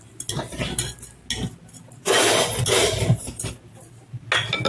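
Tableware sounds while eating phở: chopsticks and spoons clicking against ceramic noodle bowls, with a loud slurp of noodles lasting about a second midway and a quick run of sharp clicks near the end.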